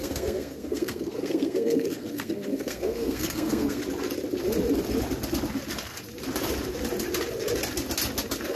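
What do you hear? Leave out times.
Many domestic pigeons cooing at once, their low coos overlapping into a continuous chorus.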